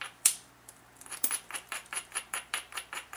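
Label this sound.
stone abrading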